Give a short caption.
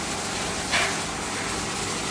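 Steady background noise with no speech.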